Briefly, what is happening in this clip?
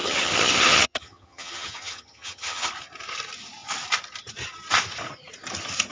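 Plastic and cloth bags rustling and crinkling as they are handled and passed from hand to hand, with scattered small knocks. The sound breaks off abruptly a few times.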